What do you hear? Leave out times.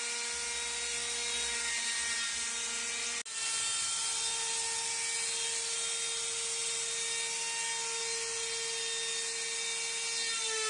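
MPCNC router's spindle motor running at steady speed, a high whine with overtones.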